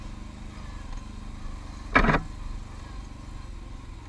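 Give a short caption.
ATV engine running steadily under way.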